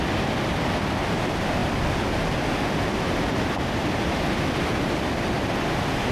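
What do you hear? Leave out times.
Thunderstorm rain and wind, a loud steady rush.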